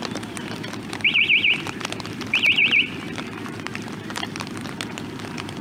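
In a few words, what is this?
whistle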